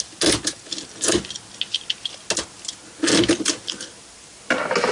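Scattered light clicks and a faint rattle as the immobiliser plug and ignition key are handled at a MK2 Golf's steering column. The engine is not being cranked.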